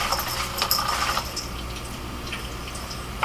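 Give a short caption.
Battery-powered cat toy whirring and rustling as its wand moves under the printed fabric cover.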